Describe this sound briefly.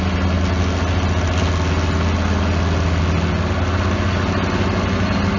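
Two vintage tractor engines, a Minneapolis-Moline's and a red tractor's hitched in tandem, running hard under load as they pull a weight-transfer sled, a steady engine sound that wavers slightly in pitch.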